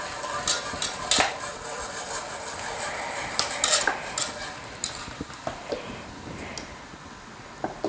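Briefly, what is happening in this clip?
Whisk stirring and scraping in a pot of Hennessy barbecue sauce, with scattered sharp clinks against the pot.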